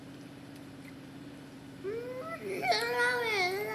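A young girl's voice making one long, drawn-out vocal sound, wavering up and down in pitch, starting about halfway in and lasting about two seconds. A steady low hum runs underneath.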